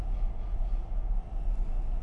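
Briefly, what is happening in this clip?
A steady low rumble.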